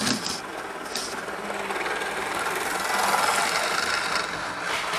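Model train running on the layout's track: a steady whirring of its small electric motor and wheels on the rails. It grows louder toward the middle and then eases off.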